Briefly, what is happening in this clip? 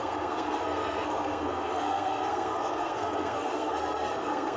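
Steady, loud roar of the Super Heavy booster's Raptor engines as Starship lifts off, a dense rumble that holds at an even level throughout.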